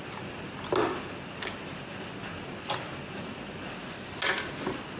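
Wooden clothes pegs being handled and set down on a wooden table: a few sharp separate clicks and knocks, the loudest about a second in and another about four and a half seconds in.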